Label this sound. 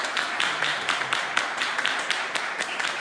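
applause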